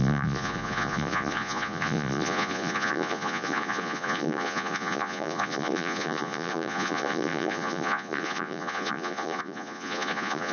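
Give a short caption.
Underwater crackling and clicking of small rocks rolled across the sea floor by the current and tide.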